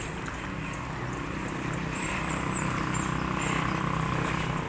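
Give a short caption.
Outdoor ambience: a steady low hum with scattered faint, high-pitched chirping throughout.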